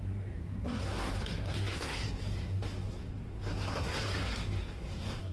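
Newspaper packing and cardboard rustling and crinkling as the box is handled, in two bursts of about a second and a half each.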